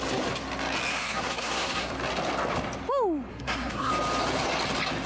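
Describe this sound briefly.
Cat 314E excavator's diesel engine running under load while its bucket tears down a porch roof, with wood and debris cracking and crashing throughout.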